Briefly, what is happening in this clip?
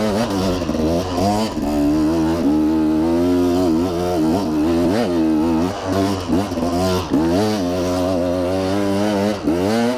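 KTM enduro dirt bike engine being ridden hard, its revs rising and falling constantly with the throttle over rough, steep trail.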